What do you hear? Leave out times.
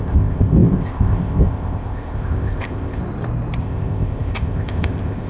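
Bicycle riding over pavement: a steady low rumble of tyres and wind.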